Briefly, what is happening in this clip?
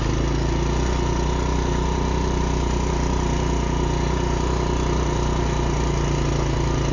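ATV engine running steadily at a near-constant speed for the whole stretch, with only small shifts in pitch.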